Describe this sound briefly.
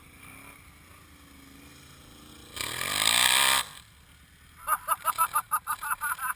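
ATV engines: a quad idles with a steady low hum while another is revved hard.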